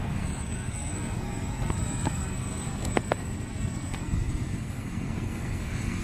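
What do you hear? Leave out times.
Steady low rumble of distant road traffic.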